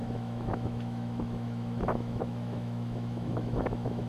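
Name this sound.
motorboat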